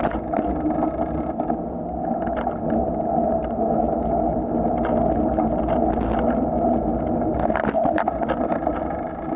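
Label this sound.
bicycle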